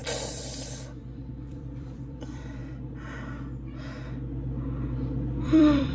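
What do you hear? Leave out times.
A woman's breathing while spreading hot sugar wax on her arm.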